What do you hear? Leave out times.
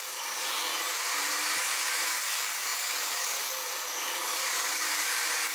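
Table saw running and cutting wood.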